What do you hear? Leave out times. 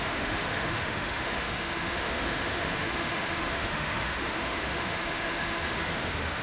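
Electric motor and propeller of an FPV Raptor model plane whining steadily under the rush of airflow over the onboard camera.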